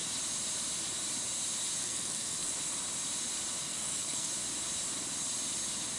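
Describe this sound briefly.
Airbus H145 (EC145 T2) helicopter running on the ground, rotor turning: a steady high whine from its twin Arriel 2E turbine engines over the rushing of the rotor.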